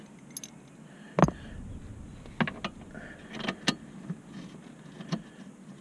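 Socket ratchet clicking and knocking as screws are worked loose from the plastic lower dash panel of a pickup. There are scattered sharp clicks and knocks, the loudest about one and a half seconds in.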